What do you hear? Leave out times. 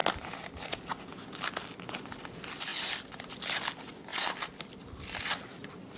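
A paper padded cushion mailer being torn open by hand.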